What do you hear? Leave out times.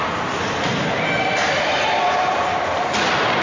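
Youth ice hockey game heard from the stands: scattered shouts from spectators, players and coaches, with repeated thuds and slams of the puck, sticks and bodies against the boards and glass.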